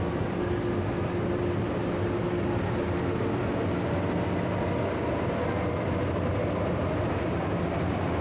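Hong Kong MTR M-train (Metro-Cammell electric multiple unit) running through a tunnel, heard inside the passenger car. It makes a steady, loud rumble of wheels on rail and running gear. A faint steady tone fades out about three seconds in.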